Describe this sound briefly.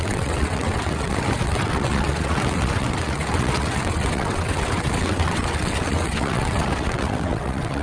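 Wind rushing over the microphone of a Yamaha R15M sport bike at about 105–110 km/h, mixed with its single-cylinder engine running at speed.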